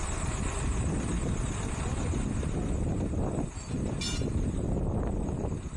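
Heavy truck engine running with a steady low rumble and road or wind noise, and a brief sharp click about four seconds in.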